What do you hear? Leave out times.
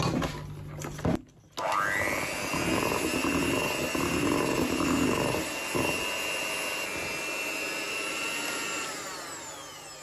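Electric hand mixer beating thick cake batter in a stainless steel bowl: a steady motor hum.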